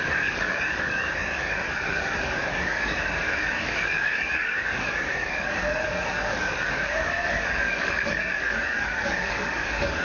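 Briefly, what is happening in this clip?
The C.K. Holliday, a 4-4-0 steam locomotive, and its tender running along the track, heard from the tender: a steady rumble with a constant high squeal.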